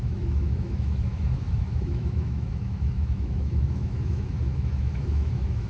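Motor yacht under way, a steady low engine and hull rumble heard from inside the enclosed cabin behind glass.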